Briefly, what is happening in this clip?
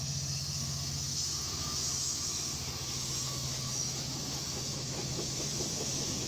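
Amtrak Piedmont passenger train passing, led by an EMD F59PHI diesel locomotive: a steady deep engine drone under a loud hiss and rumble of wheels on rail.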